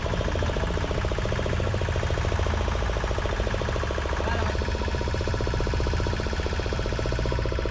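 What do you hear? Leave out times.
A fishing boat's engine running steadily, with a deep, even, rapid pulse.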